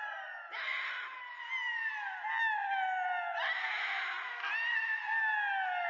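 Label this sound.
female voices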